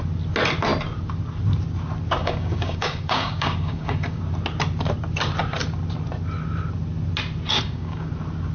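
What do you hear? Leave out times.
Irregular small clicks, taps and scrapes of a pry tool working against a laptop's plastic bottom case as the rear rubber feet are pried off. A faint steady low hum runs underneath.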